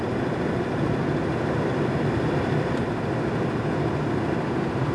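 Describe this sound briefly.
Electric locomotive of a freight train running with a steady, loud mechanical noise. The noise holds even, with no horn or clanks, between two sudden cuts.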